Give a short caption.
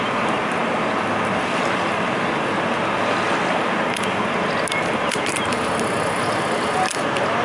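Steady rushing outdoor noise of a river with a tugboat pushing a barge in the distance.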